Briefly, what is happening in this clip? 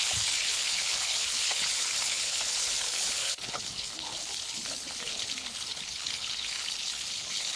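Whole small fish shallow-frying in hot oil in a metal wok, a steady loud sizzle, with a metal spatula scraping and tapping in the pan.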